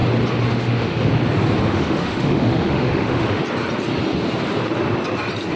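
Automatic 3D EPS panel wire mesh welding machine running: a loud, steady mechanical clatter with a low hum that fades out a little past halfway.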